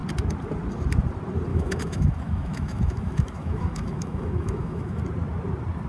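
Wind buffeting the microphone in an uneven low rumble, with faint scattered crackles from a small flame at the edge of a sheet of paper lying on charred wood.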